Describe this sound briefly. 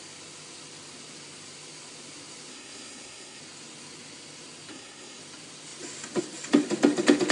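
Weeden toy steam engine running, its piston, crank and flywheel making a rapid mechanical clatter.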